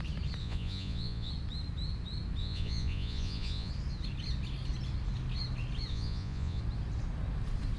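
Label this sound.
cat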